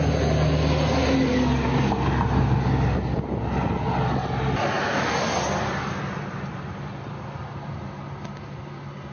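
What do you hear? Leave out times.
Road traffic passing.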